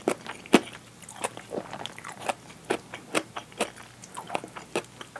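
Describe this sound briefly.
Close-miked chewing of curry and rice: many sharp, wet mouth clicks and small crunches.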